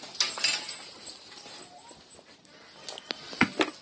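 A dog at close range making short, noisy sounds in the first second, followed by a few sharp knocks near the end.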